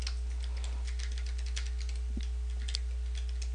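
Typing on a computer keyboard: a run of light, irregular keystroke clicks over a steady low hum.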